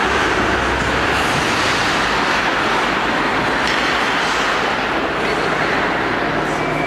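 Steady rumbling background noise of an indoor ice rink, even and unchanging throughout.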